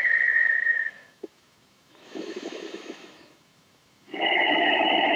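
Slow, audible human breathing: a long breathy exhale fading out about a second in, a fainter inhale around the middle, and another long exhale starting near the end.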